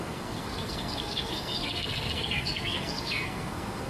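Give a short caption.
Wind buffeting the microphone as a steady rushing noise.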